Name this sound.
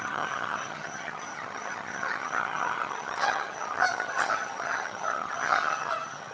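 goose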